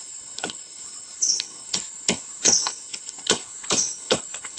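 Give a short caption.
Knife blade cutting and whittling a thin wooden pole.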